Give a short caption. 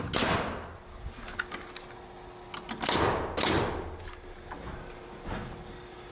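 Cordless framing nailer firing nails into lumber: about a dozen sharp bangs spaced irregularly.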